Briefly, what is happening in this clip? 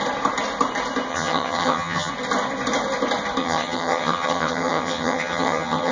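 Crowd applauding, a dense steady patter of many hands clapping, heard through a television's speaker.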